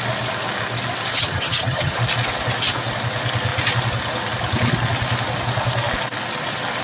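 Sharp, high songbird chip notes: three clear ones near the end, about two-thirds of a second apart, with a few fainter high clicks earlier, over a steady background hiss.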